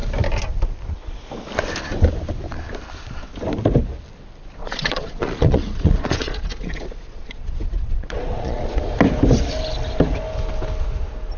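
Knocks and clatter of handling on an aluminium boat's deck and hatch lid while a crappie is put away, over wind rumbling on the microphone. A steady whine starts about two thirds of the way in and carries on.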